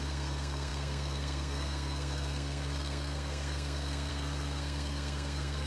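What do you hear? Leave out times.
A large engine running steadily at a constant speed, a deep unchanging drone.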